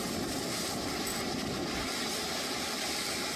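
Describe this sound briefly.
Strong windstorm: a steady roar of gusting wind with no break, from a dust storm thrashing palm trees.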